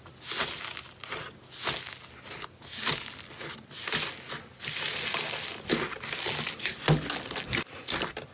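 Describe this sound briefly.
Slime being squeezed, stretched and kneaded by hand, giving a fast run of sticky crackles and little air pops.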